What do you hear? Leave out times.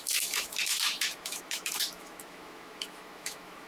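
Panini Prizm basketball card pack being torn open and its wrapper crinkled by hand.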